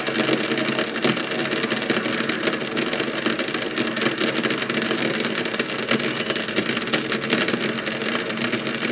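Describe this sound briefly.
Water boiling in the Bodum Pebo vacuum coffee maker: a steady bubbling rumble as steam pressure from the heated lower glass bowl pushes water up through the siphon tube into the upper bowl, where it steeps with the coffee grounds.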